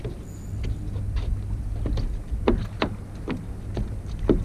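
Steady low wind rumble on the microphone and water lapping against a flats skiff's hull, with several short sharp sounds between about two and four and a half seconds in.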